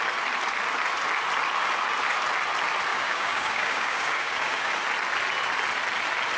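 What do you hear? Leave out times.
Crowd applauding, a dense, even clatter of many hands clapping that holds steady throughout.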